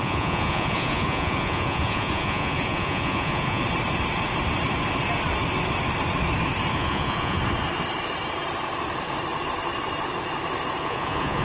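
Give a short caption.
Engines of parked fire apparatus running, a steady mechanical drone with a faint steady whine.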